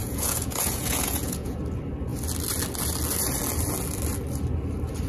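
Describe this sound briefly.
Plastic cling wrap being peeled off a tumbler by gloved hands, crinkling and crackling in irregular bursts as it pulls away from the alcohol-ink coat, which is dry enough to peel.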